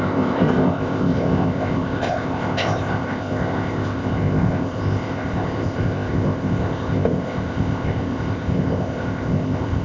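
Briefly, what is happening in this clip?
Cabin running noise of a limited express electric train at speed: a steady rumble of wheels on rail with a low hum and scattered clicks from the track.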